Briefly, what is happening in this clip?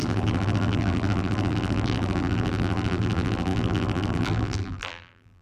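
2005 Yamaha Zuma YW50's 49cc two-stroke single-cylinder engine idling steadily.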